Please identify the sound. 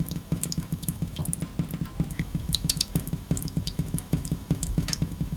Sound effects > Objects / House appliances
Llave de agua en lavaplatos Valparaiso
Percussive pattern of water on a sink.
water, Chile, Valparaiso, South, America, field, sink, recording